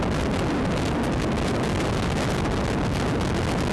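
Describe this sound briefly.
Loud, distorted wind buffeting over the microphone of a camera in a car moving at road speed, with road noise under it and no letup.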